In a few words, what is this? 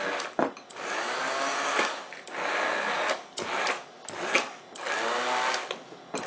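immersion blender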